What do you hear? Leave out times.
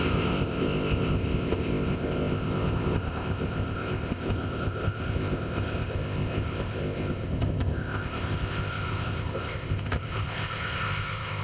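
Motorcycle engine heard from the rider's own bike under way, with heavy wind rush on the microphone.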